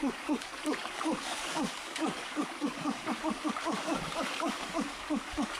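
An animal calling in a rapid, steady series of short falling notes, about four a second, over the trickle and light splashing of a shallow stream.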